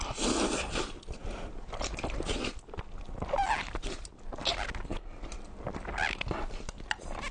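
Close-miked eating: a person slurping mouthfuls of sticky, sauce-coated instant fire noodles (buldak) off a plate and chewing them, in repeated wet bursts.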